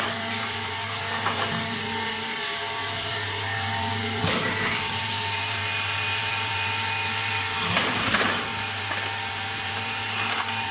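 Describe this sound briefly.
Bizerba GLM-I weigh-price labelling machine running: a steady electric motor hum made of several fixed tones from its drive and conveyor. Scattered sharp clacks and knocks come as plastic trays are handled on the rollers and carried through.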